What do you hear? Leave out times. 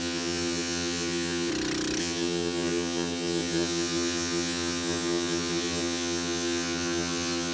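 Diesel engine of a water tanker truck running steadily as it pumps water through a hose to wash landslide mud off the road, a constant low hum with a broad hiss above it.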